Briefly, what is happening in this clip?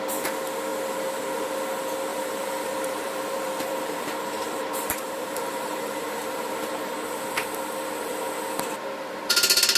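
Workshop tool work.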